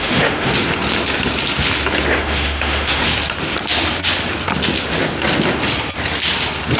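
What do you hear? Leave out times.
Pony's hooves trotting on arena sand: a running rhythm of soft thuds and clicks.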